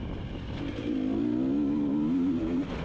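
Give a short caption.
Dirt bike engine being ridden off-road, revving up and down again and again as the throttle is worked.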